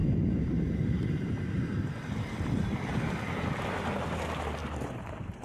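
Hyundai Santa Fe SUV driving down a loose dirt-and-gravel track and passing close by. The engine and the tyres on gravel build to a peak about four seconds in, then fade, with wind rumbling on the microphone.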